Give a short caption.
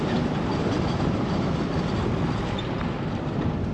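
Steady engine and road noise heard from inside a moving multicab, a small open-backed public utility minivan.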